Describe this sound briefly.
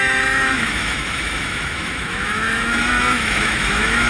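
Ski-Doo 800 two-stroke snowmobile engine heard from on board.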